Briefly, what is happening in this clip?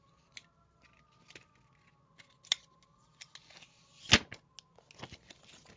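A new iPhone 7 Plus handled in the hands: scattered taps, clicks and rubbing of fingers on its aluminium body and glass front.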